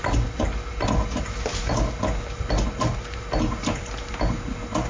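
Hydraulic bottle jack being pumped by hand: a series of light mechanical clicks, one or two with each stroke of the handle, as the jack pushes a 2x4 post up against a cracked floor joist.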